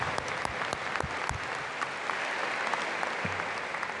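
Crowd applauding, with a few loud, sharp claps close to the microphone in the first second and a half. The applause then goes on as an even patter and fades slightly near the end.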